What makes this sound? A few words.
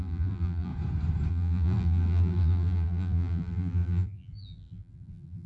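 engine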